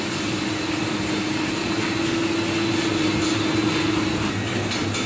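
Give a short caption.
Automatic dishwasher-tablet press and pillow packing line running, the packer set to about 250 packs a minute: a steady mechanical whir with fast, continuous clatter.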